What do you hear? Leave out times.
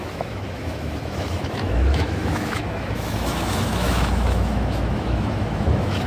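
Shopping being loaded into a car boot: plastic carrier bags rustling and crinkling, with several sharp knocks as items are set down on the boot floor.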